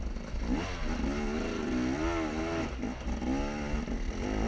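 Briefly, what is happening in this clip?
Dirt bike engine revving on a trail ride, its note rising and falling quickly over and over with the throttle, with a couple of sharp knocks.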